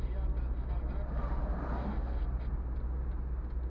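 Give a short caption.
Car engine and road noise heard from inside the cabin while driving, a steady low drone that shifts in pitch as the car speeds up and slows.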